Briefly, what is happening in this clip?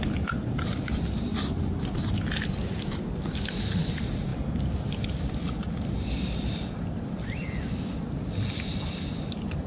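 Night insects, crickets, keep up a steady high-pitched chorus over a low rumbling background noise.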